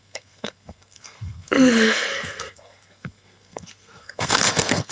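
A child chewing sour gum, with faint wet mouth clicks. About two seconds in she gives a short voiced hum or groan at the sourness. Near the end a loud rustling, crackling noise of the phone being handled close to her face and hair starts.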